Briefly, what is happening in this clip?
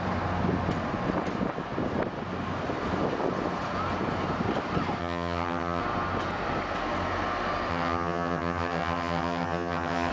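MBTA commuter rail train rolling past on the tracks, with steady wheel and rail noise.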